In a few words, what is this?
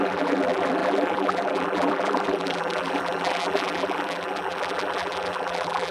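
creek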